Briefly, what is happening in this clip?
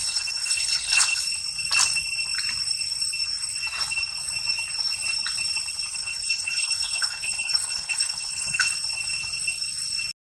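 Insects droning steadily, one high-pitched unchanging tone with fainter higher overtones, with scattered faint clicks.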